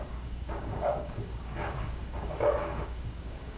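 A dog barking off-screen: about four short barks, roughly a second apart.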